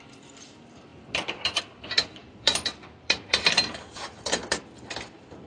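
Quick metallic clicks and clinks in irregular short bursts, starting about a second in, as a duct coupling clamp is fitted onto the IP bleed check valve joint.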